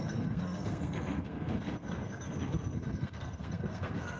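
Steel cargo-hold hatch covers rolling along their rails: a steady heavy rumble with clanks and the high, thin squeal of metal wheels on the track.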